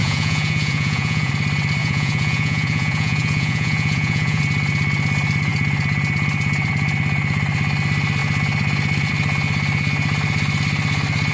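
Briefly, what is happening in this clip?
38 hp diesel engine of a tracked concrete floor saw running steadily under load while its wet diamond blade cuts through a concrete slab.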